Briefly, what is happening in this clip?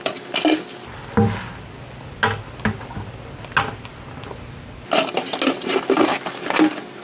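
Irregular clicks, knocks and scrapes of hard plastic: a wet/dry vacuum power head and five-gallon plastic buckets being handled and the head lifted off its bucket.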